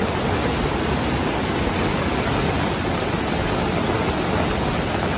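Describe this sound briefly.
Swollen river in flood rushing past.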